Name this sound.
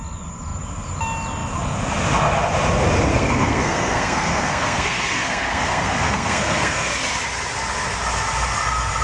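train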